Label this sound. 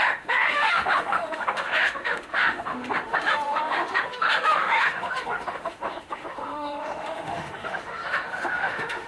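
chickens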